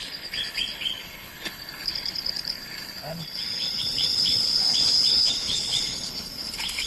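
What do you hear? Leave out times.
Forest insects keep up a steady high-pitched buzzing chorus that swells and fades several times. Scattered sharp clicks and knocks sound over it, bunched in a few clusters.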